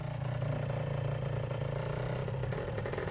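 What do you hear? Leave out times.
A motor vehicle's engine running steadily while driving, a low drone with a rough mechanical edge.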